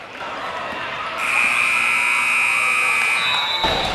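Gymnasium scoreboard buzzer sounding one steady, high-pitched tone for about two seconds, starting over a second in, over crowd noise in the gym. It ends abruptly near the end, where louder crowd noise takes over.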